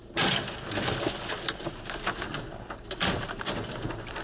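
A box van crashing into a roadside wall and overturning, heard through a dashcam: a sudden loud crash about half a second in, then clattering and scraping of scattered debris, with another loud bang around three seconds in.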